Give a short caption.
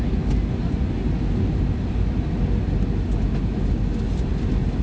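Deep, steady roar of the engines and rushing air inside the cabin of an Airbus A318 airliner on approach for landing.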